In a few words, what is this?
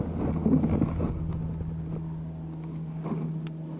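motor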